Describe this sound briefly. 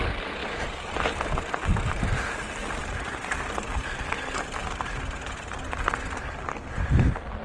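Mountain bike rolling over dirt and loose gravel.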